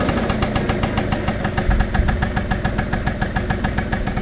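Piaggio Typhoon 50cc two-stroke scooter engine idling steadily with an even, rhythmic putter.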